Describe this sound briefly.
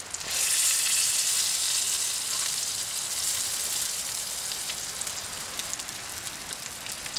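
Sausages sizzling in a No. 3 Griswold cast iron skillet over a small wood fire.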